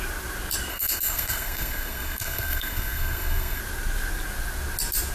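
A few separate computer keyboard and mouse clicks, faint and spaced out, with a small cluster about half a second in and another near the end. Under them runs a steady faint high whine and a low hum.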